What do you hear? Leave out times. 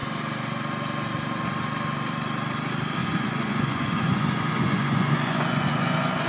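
Barber Sand Man walk-behind sand cleaner's engine running steadily as the machine works through bunker sand.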